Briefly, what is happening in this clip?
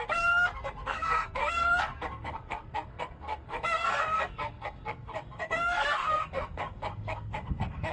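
Chickens clucking.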